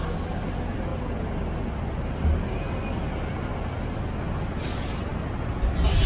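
Steady low rumble of city-centre street traffic with a heavy vehicle close by. There is a dull thump about two seconds in, then two bursts of pneumatic hiss near the end; the second is longer and is the loudest sound.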